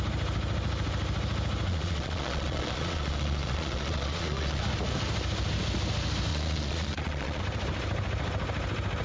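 Steady low rumble of a narrowboat's engine running under way, mixed with wind and water noise on the microphone.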